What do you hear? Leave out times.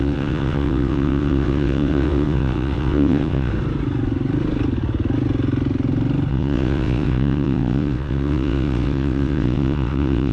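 Dirt bike engine running under way, its pitch rising and falling as the throttle is opened and closed.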